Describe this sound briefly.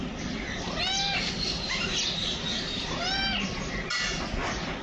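Kitten meowing repeatedly.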